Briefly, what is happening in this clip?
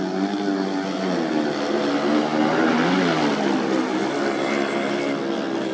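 Several racing motorcycle engines revving on a grasstrack, their pitches rising and falling against each other as riders throttle and shift.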